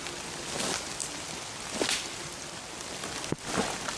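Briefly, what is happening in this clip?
Steady rain falling, with scattered sharp clicks, knocks and rustles of a backpack and tent being handled as the tent is pulled from its bag and spread out on the ground.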